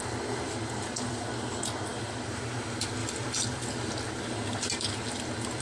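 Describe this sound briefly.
Scattered small clicks and soft wet squishes from a spoon scooping sambal and rice on the plates, about ten ticks in all, over a faint steady low hum.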